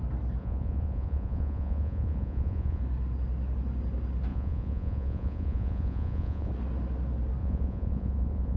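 Tender boat's engine running with a steady low drone.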